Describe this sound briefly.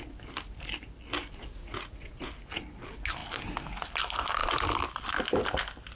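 Close-miked eating of flaky kouign-amann pastry: several crisp, crunchy bites through the layered crust, with chewing and small crackles in between.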